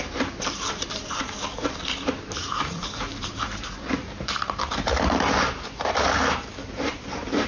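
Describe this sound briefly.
Close-miked chewing and mouth smacks of someone eating a soft white Chinese sweet bun, many small wet clicks.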